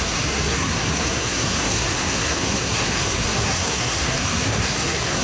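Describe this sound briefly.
Waterfall plunging into a rocky plunge pool, heard close up: a steady, loud rush of falling and splashing water.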